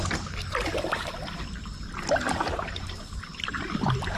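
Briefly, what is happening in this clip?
Kayak paddle strokes: the blades dipping and splashing, water dripping off them, in a regular rhythm as the kayak moves along a slow, shallow river.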